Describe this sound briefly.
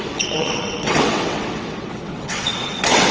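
Badminton rackets striking a shuttlecock in a rally, about four sharp hits that echo in a large hall, with short squeaks of court shoes between them.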